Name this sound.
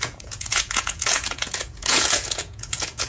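card pack wrapper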